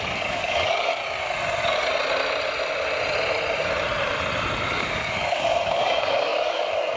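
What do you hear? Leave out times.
Radio-controlled hydraulic model machinery running: a steady mechanical whine from the electric motors and hydraulic pump.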